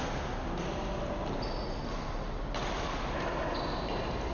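Badminton being played in a large echoing hall: a few sharp racket-on-shuttlecock hits at uneven intervals over a steady hall noise, with brief high squeaks between them.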